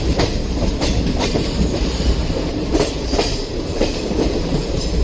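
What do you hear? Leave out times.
Passenger express train running along the track: a steady rumble with the rapid clatter of wheels over rail joints.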